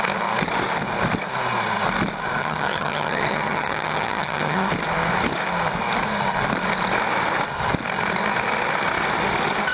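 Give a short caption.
Onboard sound of a Team Associated RC8.2e 1/8-scale electric buggy lapping a dirt track: a brushless motor whine that rises and falls with the throttle over dense drivetrain and tyre noise, with occasional short knocks from the chassis over bumps.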